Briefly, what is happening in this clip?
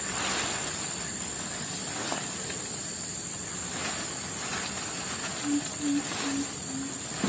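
A steady high-pitched drone of insects from the wet vegetation. A bird's low hooting call sounds in three short runs of four or five notes each. There are a few faint rustles as the raincoat and net are handled.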